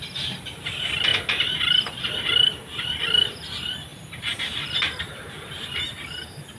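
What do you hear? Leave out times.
Several sharp knocks from the phone being handled.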